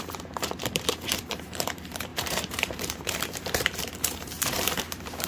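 Brown kraft-paper shipping mailer crinkling and rustling in a steady run of irregular sharp crackles as it is handled and opened by hand.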